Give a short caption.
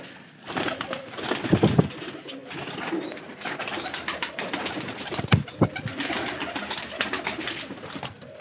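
Domestic pigeons cooing in a loft.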